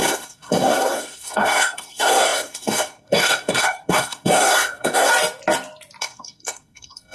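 A spoon scraping and clinking against a pan in quick repeated strokes, about two a second, as the tadka (fried spice tempering) is scraped out into the kadhi. The strokes stop about a second before the end.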